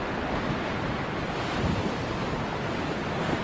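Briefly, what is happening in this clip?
Fast-flowing river water rushing and churning around an inflatable raft, with wind buffeting the microphone and a few light knocks.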